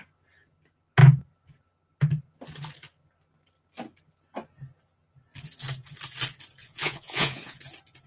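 Foil trading-card pack wrappers crinkling and being torn, with sharp clicks of cards being handled. There are short rustles around the middle and a longer crinkling stretch near the end.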